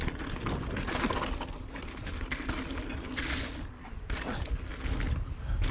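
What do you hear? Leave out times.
Mountain bike riding down a dirt trail: wind buffeting the microphone over tyre rumble and a steady clatter of rattles.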